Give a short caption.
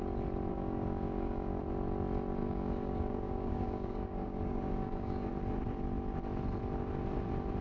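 Yamaha YZF-R3's 321 cc parallel-twin, fitted with an Akrapovič full exhaust, running steadily at highway cruising speed under heavy wind noise.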